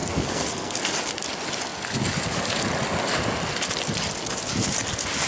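Wind buffeting the microphone over surf breaking on a shingle beach, with footsteps crunching on the pebbles.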